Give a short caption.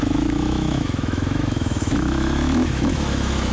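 Dirt bike engine running loud and close on the bike carrying the camera, its revs rising and falling continuously as it is ridden over rough trail.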